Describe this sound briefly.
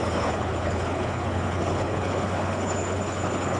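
A diesel train's engines running steadily.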